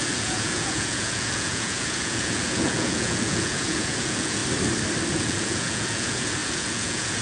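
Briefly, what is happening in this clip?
Heavy rain pouring down onto a flooded street, a dense steady hiss that swells and eases a little.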